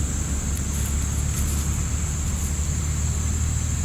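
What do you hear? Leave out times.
Steady outdoor ambience while a dime is dug out of loose soil: a constant low rumble and a steady high-pitched buzz, with a few faint scratches and ticks as gloved fingers work through the dirt.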